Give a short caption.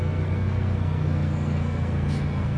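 Steady low rumble of vehicle engines.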